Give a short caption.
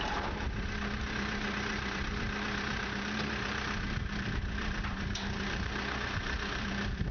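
Case backhoe loader's diesel engine running under load as it pushes a steel shipping container across the dirt.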